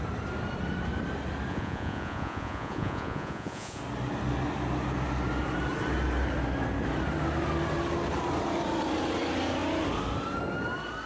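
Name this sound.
siren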